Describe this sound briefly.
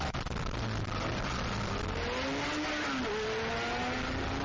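BMW R1200GS flat-twin motorcycle under way, with heavy wind rush over the microphone.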